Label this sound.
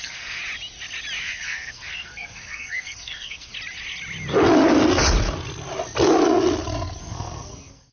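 birds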